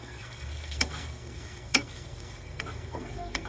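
Wooden spatula stirring and scraping through meat frying in a wok, the food sizzling, with several sharp knocks of the spatula against the pan, the loudest about one and a half seconds in.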